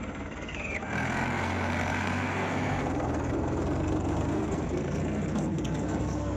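Farmtrac tractor's diesel engine running as it pulls a trolley past, getting louder about half a second in and then holding steady.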